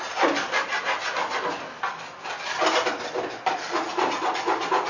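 Rhythmic gritty scraping, about four or five strokes a second, with a short lull about two seconds in.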